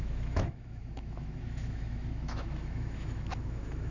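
Steady low rumble of an idling vehicle engine, with one sharp knock just over half a second in and a few light clicks afterwards.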